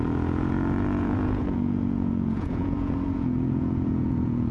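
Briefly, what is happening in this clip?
Suzuki DR-Z400SM supermoto's single-cylinder four-stroke engine running under way on a dirt road.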